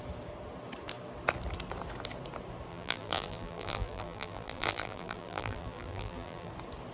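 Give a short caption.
Hands handling a small cardboard box and plastic packaging: irregular taps, clicks and crinkles throughout, over a faint steady hum.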